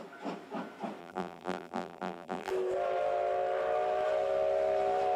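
JNR Class C57 steam locomotive (C57 1) working a train, its exhaust chuffing about four or five times a second. About halfway through, its steam whistle sounds one long blast, a chord of several tones held to the end.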